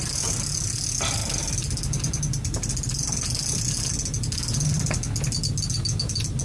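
Spinning reel's drag clicking rapidly as a hooked lake trout runs and strips line off the reel against the drag; the ticking slows and spaces out near the end as the fish tires.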